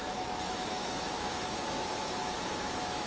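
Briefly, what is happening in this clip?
Steady factory machinery noise from a truck assembly plant.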